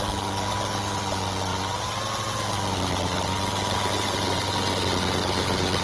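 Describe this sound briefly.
Handheld electric diamond core drill boring a water-fed core bit through a concrete curb. The motor runs with a whine that wavers slightly under load.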